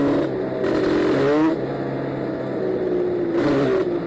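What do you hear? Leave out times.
Yamaha Banshee ATV's two-stroke twin-cylinder engine running loud at a steady cruising pitch.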